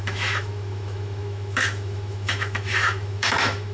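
Kitchen knife cutting through a log of rolled cinnamon-roll dough, with short scrapes and taps of the blade and hands on the countertop, the loudest cluster about three and a half seconds in. A steady low hum lies underneath.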